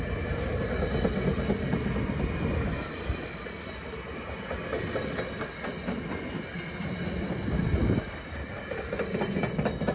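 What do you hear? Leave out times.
VIA Rail passenger train with stainless-steel cars rolling past at speed. The wheels clack over the rail joints and there is a thin, steady high-pitched wheel squeal.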